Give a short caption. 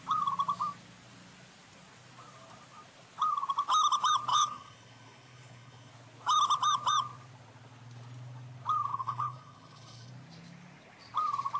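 Zebra dove (perkutut) cooing.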